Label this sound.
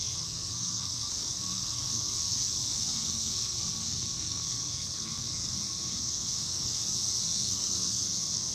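insects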